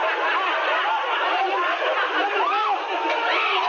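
Several voices crying out and shouting over one another, with repeated "ah!" cries during a struggle. The sound is thin, with no low end.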